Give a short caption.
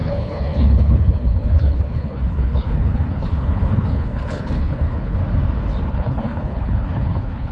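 A city tram rolling past on its street tracks amid road traffic.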